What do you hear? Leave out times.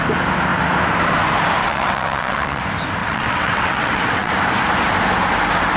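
Road traffic: cars passing one after another, each a rising and fading swell of tyre and engine noise.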